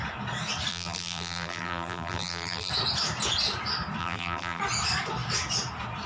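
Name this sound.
animal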